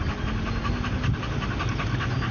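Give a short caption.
A dog panting quickly and evenly at close range, tongue out after running.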